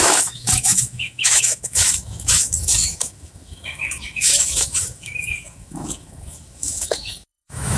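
A metal shovel tipping a load of soil into a plastic plant pot: a loud scrape and rush of falling soil just after the start. It is followed by a series of quieter rustles, scrapes and a sharp knock as the soil is handled.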